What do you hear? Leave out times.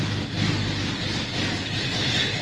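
Ford 289 High Performance V8 of a 1965 Mustang GT350H idling steadily just after a cold start.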